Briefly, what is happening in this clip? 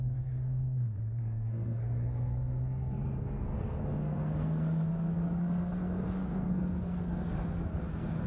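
Motorcycle engine running steadily at road speed, with wind rush.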